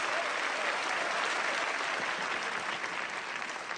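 A large crowd of men applauding steadily, with a few voices calling out early on beneath the clapping; the applause dies down near the end.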